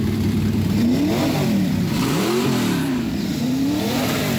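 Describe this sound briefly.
Gasser hot rod's 396 big-block V8 idling and being blipped over and over.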